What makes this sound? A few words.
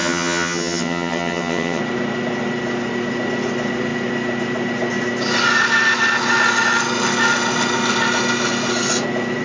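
bandsaw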